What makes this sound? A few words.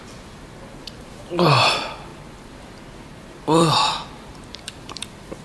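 voice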